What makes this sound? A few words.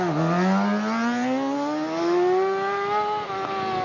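motorcycle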